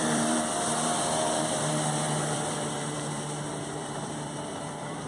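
Engine of a loaded wooden river cargo boat running steadily as it gets under way, a low hum that grows slowly fainter.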